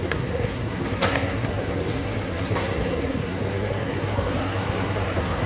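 Laundry-room machines humming steadily, with a held tone over a low rumble. A few light clicks and knocks break in, and a sharper knock comes near the end.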